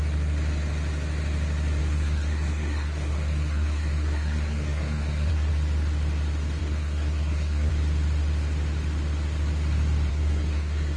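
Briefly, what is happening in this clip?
Diesel engines of a stationary passenger train idling: a steady low hum that swells gently up and down.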